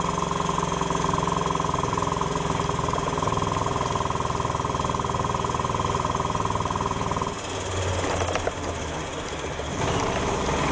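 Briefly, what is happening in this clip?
Golf cart engine running steadily under way.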